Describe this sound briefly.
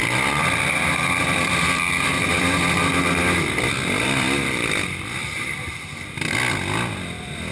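Racing quad (ATV) engines revving hard and unevenly, the pitch climbing and dropping again and again as the riders work the throttle through deep mud.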